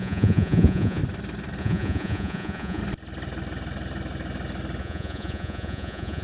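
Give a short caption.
Massey Ferguson 3635GE tractor's diesel engine running steadily under load as it pulls a raspberry-planting trencher through tilled soil.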